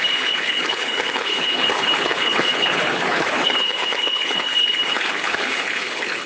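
Crowd applauding, with a high, steady tone held over it that breaks briefly about three seconds in and stops about five seconds in.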